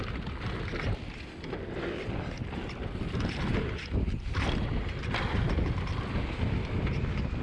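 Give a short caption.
Wind buffeting a GoPro's microphone as a mountain bike rolls fast down a dirt singletrack, with tyre rumble and scattered clicks and rattles from the bike over bumps.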